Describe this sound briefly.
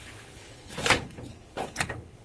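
Handling noises as an old plastic cassette player is slid off a metal storage shelf and lifted out.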